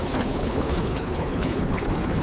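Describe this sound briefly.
Steady wind noise on the microphone with river water lapping at the shore.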